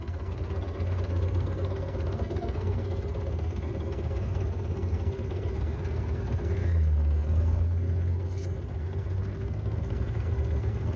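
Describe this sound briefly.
Belarus 510 tractor's diesel engine idling steadily.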